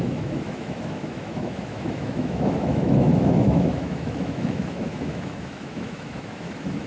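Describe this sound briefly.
Thunder rumbling in swells.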